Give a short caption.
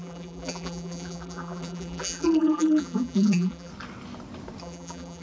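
Forks clinking and scraping against bowls and plates while people eat: a run of short, sharp clinks.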